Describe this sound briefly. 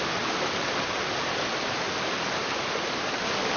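Waterfall pouring into a rocky pool.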